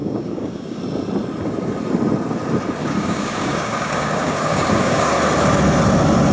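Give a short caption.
Heavy logging truck loaded with logs, its Caterpillar diesel engine and tyres driving past.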